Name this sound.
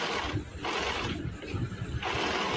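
sewing machine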